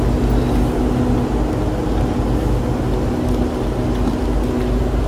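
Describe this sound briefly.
A parked passenger train's diesel engines running steadily with a low hum, while suitcase wheels roll along the platform.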